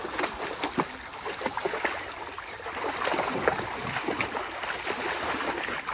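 A dog splashing as it wades in a shallow creek, churning the water with its legs and head, with many irregular splashes over the steady rush of the flowing stream.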